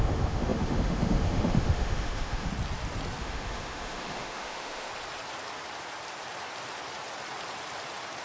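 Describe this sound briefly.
A long roll of thunder over steady rain.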